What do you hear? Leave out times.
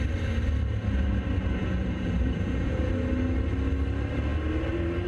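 Late model race car engines running at racing speed.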